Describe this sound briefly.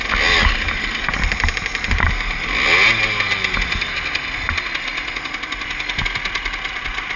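Derbi Senda moped's small engine being ridden on the road.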